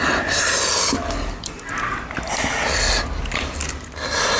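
Close rustling and handling noises of lettuce leaves and pieces of boiled pork being picked up and folded together by hand, with a few light clicks.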